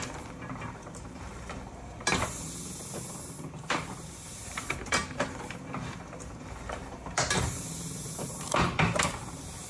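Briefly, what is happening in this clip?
Chandler & Price platen letterpress running through its print cycles, its platen and roller mechanism clanking and clicking in a repeating rhythm.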